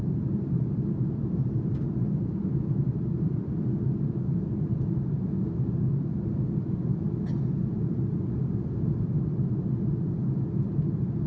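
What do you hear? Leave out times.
Jet airliner cabin noise heard at a window seat over the wing in flight: a steady low rumble of the engines and rushing air.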